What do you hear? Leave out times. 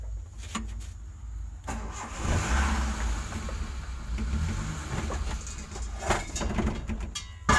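An old car's engine is cranked on the starter in several uneven tries.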